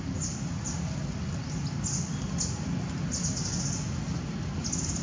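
Short, high-pitched chirps repeating irregularly, a few each second, some drawn out for about half a second, over a steady low rumble.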